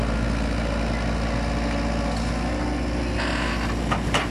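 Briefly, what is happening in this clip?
Diesel engine of a Hitachi Zaxis 70LC tracked excavator running steadily while it works, with a few sharp knocks and clunks of logs being shifted.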